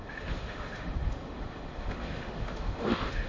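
Wind rumbling on the microphone over the wash of surf below, with a short faint sound about three seconds in.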